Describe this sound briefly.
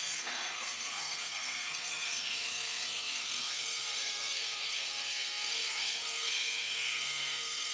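Handheld electric angle grinder running steadily, its disc grinding a fresh sharp edge onto the rusty steel cutter blades of a soybean thresher.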